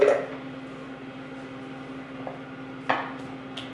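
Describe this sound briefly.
A few separate knocks and clatters of kitchen utensils and dishes being handled on a countertop.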